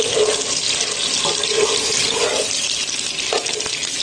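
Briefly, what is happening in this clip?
Chopped onions and garlic sizzling in hot oil in a nonstick pot, stirred with a wooden spoon that knocks against the pot a few times.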